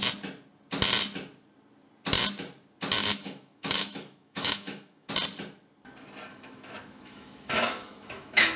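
MIG welder arc crackling in about ten short bursts, roughly one a second, as a steel exhaust downpipe joint is stitch-welded with short trigger pulls. A faint low hum runs between the bursts.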